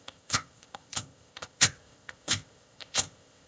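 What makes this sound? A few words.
slime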